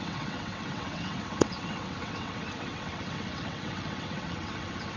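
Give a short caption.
A cat eating.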